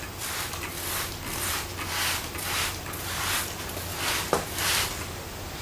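Trigger spray bottle of aluminum cleaner being pumped, a rapid series of about nine short hissing sprays that stop about five seconds in.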